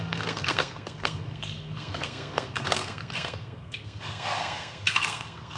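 Cool Ranch Doritos tortilla chips being bitten and chewed with crisp, irregular crunches, mixed with the crinkling of the plastic chip bag.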